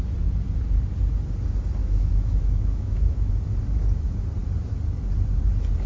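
Low, steady rumbling room tone with no speech, and a couple of faint clicks near the end.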